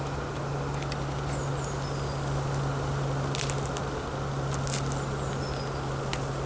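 Water dripping from icicles on a rock face: a few sharp single drips, the loudest about halfway through, over a faint steady hiss and low hum. Twice a faint, high, falling chirp, like a small bird calling.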